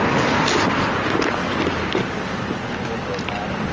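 Footsteps on pavement, several steps in the first two seconds, then a faint steady background hum.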